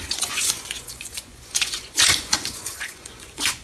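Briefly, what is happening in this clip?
Fingers pressing and poking into a thick, glossy slime, each press giving a sharp sticky pop.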